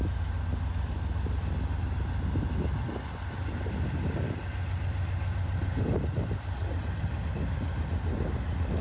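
Diesel freight locomotives working as a train slowly pulls away, a steady low engine drone with uneven rumble on top and a brief hiss near the end.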